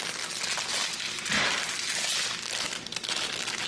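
Clear plastic packaging bag crinkling and rustling as it is handled and opened to get a black metal cabinet handle out.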